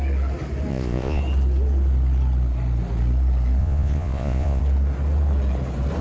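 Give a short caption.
Dogs barking repeatedly over people's voices.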